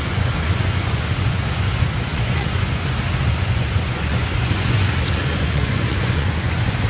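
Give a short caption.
Heavy road traffic of motorcycles, cars and trucks in a jam, a loud, dense rumble of many engines close around.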